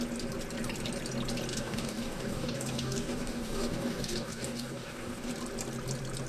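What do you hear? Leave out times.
Water tap running a steady stream onto a gloved hand, splashing off the wet glove into a stainless steel sink.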